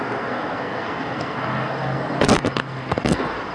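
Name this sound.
vehicle fire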